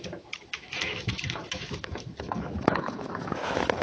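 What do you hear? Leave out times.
A red fox and a domestic cat scuffling in rough play on a wooden box top: claws scrabbling and tapping on the board, with many quick ticks and rustles.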